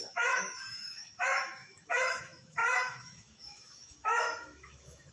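Small Shih Tzu barking five times in short, sharp barks, four in quick succession and a last one about a second and a half later.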